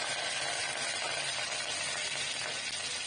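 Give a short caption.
Spices, green chilli and freshly added curry leaves sizzling in hot oil in a stainless steel pot, with many small pops.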